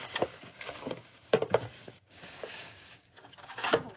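Unpacking a plastic toothbrush holder from a cardboard box: irregular light knocks and clicks of hard plastic parts and the box, with a stretch of rustling packaging in the middle and a sharper knock near the end.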